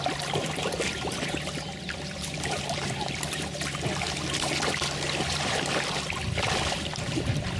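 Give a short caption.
Irregular water splashing, sloshing and trickling as koi are handled by hand in a plastic tub of water.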